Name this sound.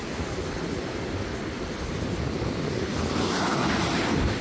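ocean waves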